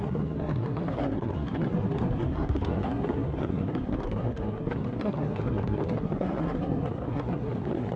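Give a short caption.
Wind buffeting the microphone held out of the window of a moving regional train, over the steady running noise of its wheels on the rails.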